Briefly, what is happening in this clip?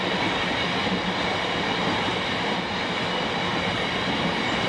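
Long train of Drax biomass hopper wagons rolling past: continuous wheel and rail noise with a steady high whine.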